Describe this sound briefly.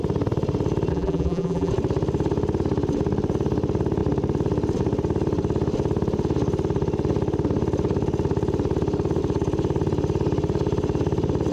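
Minibike's small engine running loud and steady while being ridden along a trail, holding an even pitch throughout.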